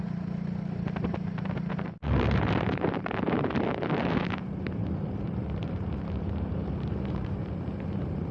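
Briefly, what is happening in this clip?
Motorcycle engine running steadily on a gravel track. Two stretches of loud rushing wind noise hit the microphone.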